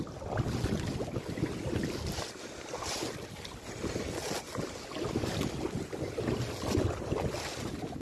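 Kayak paddle strokes dipping and splashing in sea water beside an inflatable kayak, with wind buffeting the microphone.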